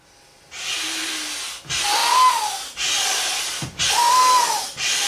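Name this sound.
air pump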